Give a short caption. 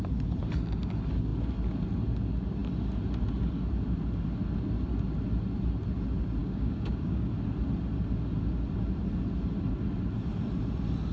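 Steady low rumble inside a jet airliner's cabin in flight: engine and airflow noise at a window seat over the wing.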